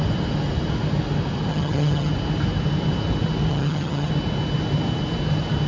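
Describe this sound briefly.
Long Avanti West Coast electric passenger train rolling slowly past, a steady rumble of wheels on rail with a thin high squeal.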